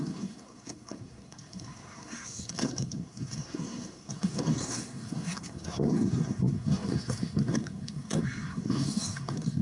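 Water slapping and lapping against the hull of a small boat in irregular swells, with a few light knocks and one sharp knock near the end.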